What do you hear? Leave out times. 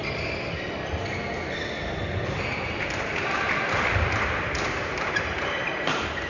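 Badminton rackets striking shuttlecocks as short sharp pops and sports shoes squeaking on the court floor, several courts at once, over a murmur of voices echoing in a large hall.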